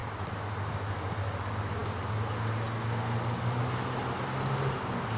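Steady outdoor background noise with a continuous low hum, and faint short ticks scattered through it.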